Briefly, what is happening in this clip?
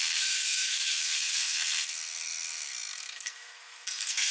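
Hollowing tool cutting inside a spinning wooden cylinder on a wood lathe.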